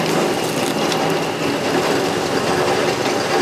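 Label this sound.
machine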